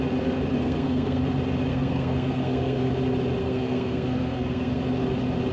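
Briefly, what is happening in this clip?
Scania DC12 06 inline-six diesel of a Scania K380 coach running steadily, heard from inside the passenger cabin.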